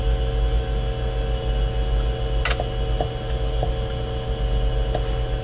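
A few faint clicks of fingers pressing the buttons on a JPI EDM 900 engine monitor, with one sharper click about two and a half seconds in, over a steady low hum.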